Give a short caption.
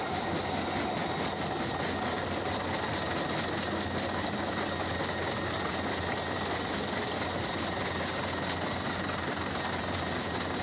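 Tesab 700i mobile jaw crusher running.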